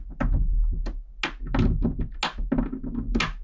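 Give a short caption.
Small neodymium magnet balls clicking and snapping together as a hand presses them into place and sets a wall of them onto a layered block.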